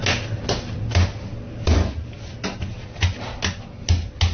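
Hands slapping and pressing a ball of parotta dough on a granite countertop: short soft pats repeated about twice a second, with one louder slap about two seconds in.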